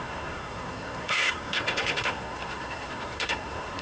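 A short rustle about a second in, then a quick run of about six clicks and two more clicks a second later: something being handled close to the microphone, over faint room hiss.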